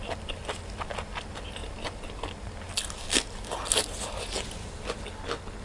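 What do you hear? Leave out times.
Close-miked eating: a person biting and chewing food, with many small wet clicks and crunches at an irregular pace over a steady low hum.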